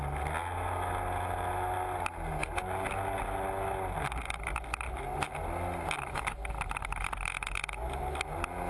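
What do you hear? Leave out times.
Sea-Doo personal watercraft's engine running at speed, with the hiss of spray and water rushing past the hull.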